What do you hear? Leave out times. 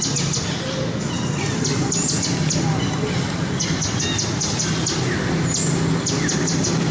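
Wild birds calling.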